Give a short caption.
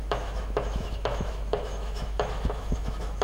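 Chalk writing on a blackboard.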